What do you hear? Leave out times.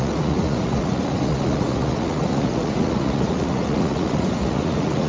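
A twin waterfall pouring into its plunge pool: a steady, even rush of falling water.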